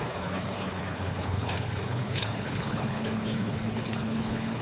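An engine running steadily with a low hum whose pitch steps up and down a few times, with a few short sharp clicks over it.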